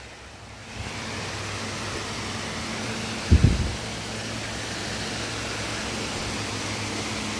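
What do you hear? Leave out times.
Waterfall: steady rushing water pouring down a rock face, a constant even hiss.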